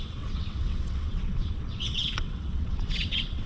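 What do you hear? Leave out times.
Small birds chirping.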